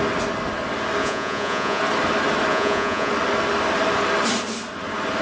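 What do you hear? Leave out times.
CNC plasma cutter cutting steel plate.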